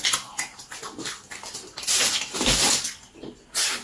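Close-up mouth sounds of a person eating: irregular wet smacks and clicks of chewing, louder and denser about two seconds in.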